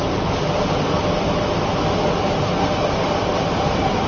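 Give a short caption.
Stockholm metro train running, heard from inside the carriage: a steady rumble of wheels on the track with a faint steady whine.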